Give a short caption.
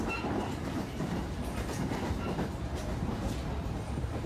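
Inside a commuter electric train as it runs and slows.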